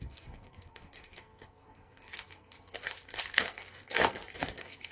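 Foil wrapper of a baseball card pack being torn open and crinkled by hand, in irregular crackly bursts that grow louder and denser about halfway through.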